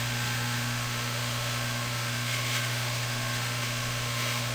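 Corded electric hair clipper running with a steady low buzzing hum, held against the hairline as it edges it.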